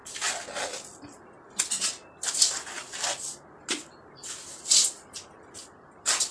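Trowel and hands working wet cement mortar: a string of short, irregular scrapes and wet slaps as mortar is scooped from a plastic bucket and lumps are pressed onto a tiled floor.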